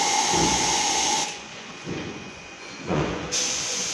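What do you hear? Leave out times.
Manual electrostatic spray gun spraying water-based paint: a hiss of air and paint in short blasts.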